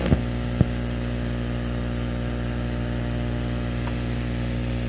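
Steady mains hum and buzz with many overtones over a faint hiss, coming from Tannoy speakers driven by 900-watt Bryston amplifiers. It is the noise floor of a TV's unbalanced analog output, amplified. Two short clicks come about a third of a second and nearly a second in as the TV switches input, and the hum drops a little after the first.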